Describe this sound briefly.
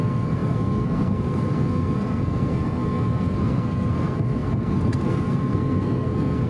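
Cabin noise of an Airbus A350-900 taxiing, its Rolls-Royce Trent XWB engines at low taxi power: a steady, even rumble with a steady high whine running over it.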